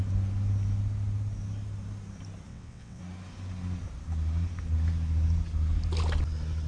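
A steady low rumble that fades in the middle and comes back. About five and a half seconds in, a fishing rod is cast, giving one short swish.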